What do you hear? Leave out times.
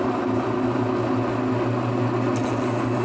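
Faceting machine's lap motor running with a steady hum while an aquamarine is ground against the diamond lap to cut the pavilion facets.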